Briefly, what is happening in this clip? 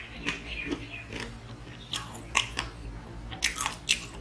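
Close-up eating sounds: a person chewing mouthfuls of rice and chicken curry, with irregular wet smacks and clicks, while fingers mix rice on the plate. A steady low hum runs underneath.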